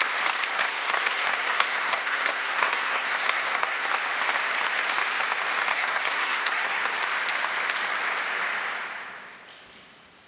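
Audience applauding, then dying away about eight and a half to nine and a half seconds in.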